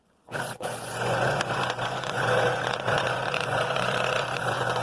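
Scroll saw running, its reciprocating blade cutting a bevelled ring out of a wooden bowl blank. It starts about half a second in and then runs steadily with a constant low hum.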